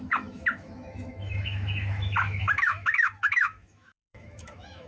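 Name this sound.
bulbul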